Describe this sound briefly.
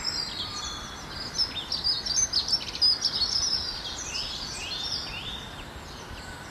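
Songbirds singing: phrases of rapid, high-pitched chirps and trills, one after another with short gaps, over a faint steady background hiss.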